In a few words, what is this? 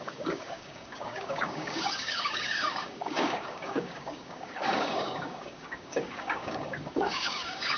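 fishing reel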